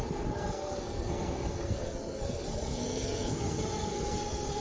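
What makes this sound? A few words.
electric motorbike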